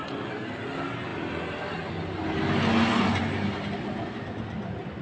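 Motor vehicle engine noise that swells to a peak about two and a half seconds in and fades again, as a vehicle drives past, over a steady low engine hum.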